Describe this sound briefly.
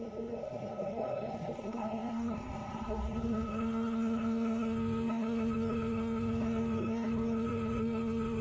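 Wood lathe motor spinning up with a rising whine.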